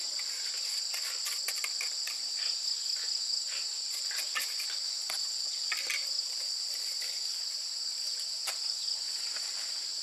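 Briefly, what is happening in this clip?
A steady, high-pitched chorus of insects calling, under frequent short scrapes and taps of a steel trowel working mortar and setting concrete blocks.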